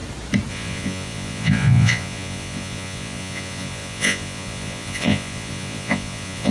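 Lock-picking tools working in an American Lock 700 series padlock's five-pin core: scattered sharp metallic clicks at irregular intervals, the two loudest near the middle, with a short muffled knock about one and a half seconds in.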